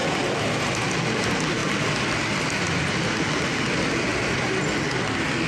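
Model train of passenger coaches rolling past on the layout's track: a steady rushing sound of small wheels running on rail, with faint light ticks.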